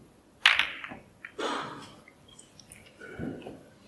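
Snooker break-off: a sharp click of the cue tip on the cue ball, then about a second later a burst of ball-on-ball clicks as the cue ball strikes the pack of reds, followed by fainter knocks of balls against the cushions.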